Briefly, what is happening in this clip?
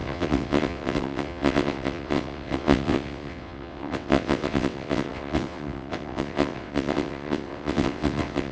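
Aerial fireworks display.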